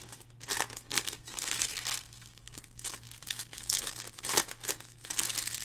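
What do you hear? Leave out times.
Foil wrappers of 2019 Donruss Optic football hobby packs crinkling and tearing as packs are ripped open by hand, in irregular bursts, over a steady low hum.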